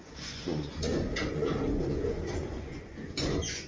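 Atlas Excell traction elevator's sliding car and landing doors closing after the door-close button is pressed. They rumble across with a few clicks and end with a louder bump as they shut, about three and a half seconds in.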